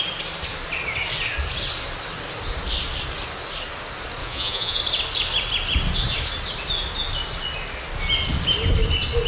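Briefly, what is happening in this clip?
Many songbirds singing over one another, a continuous chorus of quick chirps and trills.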